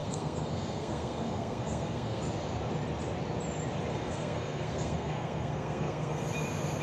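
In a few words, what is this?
ambience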